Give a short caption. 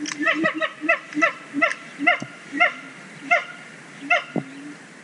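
Siamang gibbons singing.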